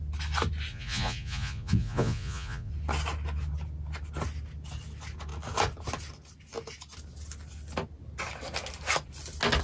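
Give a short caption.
Cardboard box and plastic packaging being handled and opened: irregular bursts of rustling and tearing.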